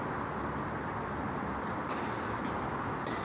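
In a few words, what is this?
tennis ball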